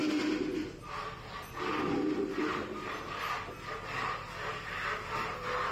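Cow being milked by hand, with milk streams squirting into a pail in a rhythmic swishing. A brief louder sound comes near the start and again about one and a half seconds in.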